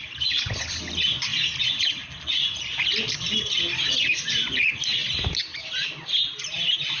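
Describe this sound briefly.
Male budgerigar warbling and chattering without a break: a busy stream of chirps, squawks and fluttering, speech-like notes. A few short taps come through now and then.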